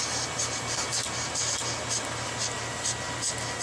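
Soft, irregular scratchy rustles, several a second, over a steady low hum.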